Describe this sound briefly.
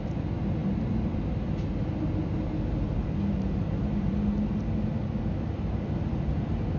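Steady low drone of running machinery.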